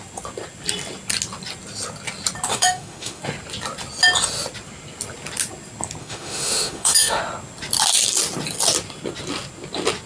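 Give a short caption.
Crisp panipuri shells crackling as they are cracked open and crunched in chewing, with a metal spoon clinking and scraping in a glass bowl of filling.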